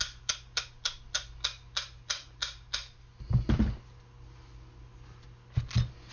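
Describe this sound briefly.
Ball-peen hammer knocking a steel pin into a Ford tractor leveling box's shaft.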